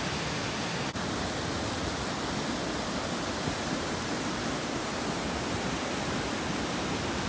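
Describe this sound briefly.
Steady rush of a rocky brook's cascading falls, white water pouring over stone ledges.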